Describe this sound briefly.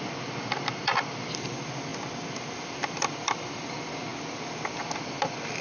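Scattered sharp clicks and taps of a flat-blade screwdriver working a stuck screw loose inside an HP DV7 laptop, about half a dozen in all.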